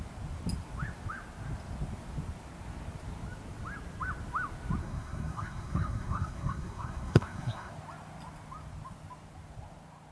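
A football kicked once, a single sharp thud about seven and a half seconds in, over wind buffeting the microphone. A bird calls a long run of quick repeated notes meanwhile.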